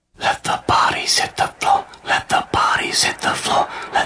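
Puppies play-wrestling: a quick run of short, breathy huffing noises, several a second, with a few sharp knocks among them.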